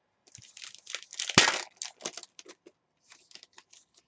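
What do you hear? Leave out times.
A trading card pack wrapper being torn open by hand and crinkled.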